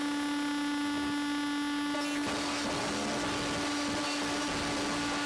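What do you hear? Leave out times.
Circuit-bent Casio MT-240 keyboard, fitted with a tone generator and distortion, putting out a dense distorted noise drone over a steady held tone.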